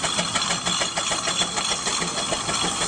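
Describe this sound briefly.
Burrell steam traction engine working hard under heavy load: a rapid, even beat of exhaust chuffs with hissing steam.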